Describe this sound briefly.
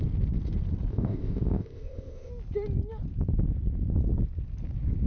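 Mountain bike riding fast down a dirt trail, heard from a helmet camera: wind buffeting the microphone with a heavy rumble, and the tyres and bike rattling and knocking over the rough, rocky ground.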